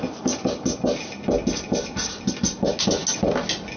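Felt-tip marker squeaking and scratching across paper while writing, a faint series of short, irregular strokes.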